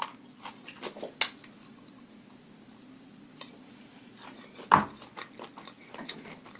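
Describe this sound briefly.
Close-miked chewing and mouth sounds of a person eating Flamin' Hot Cheeto–crusted fried chicken: scattered wet clicks and soft crunches.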